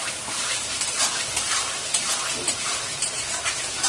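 Metal ladle stirring and scraping sauce-coated vegetables in a steel kadai over a gas flame, with a steady sizzle and scrapes and clinks about every half second.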